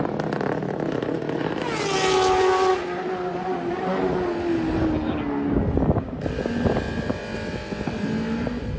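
A superbike racing motorcycle passes at high speed, loudest about two seconds in, its engine note dropping in pitch as it goes by and fades. More engine sound follows.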